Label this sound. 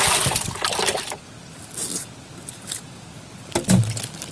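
water splashing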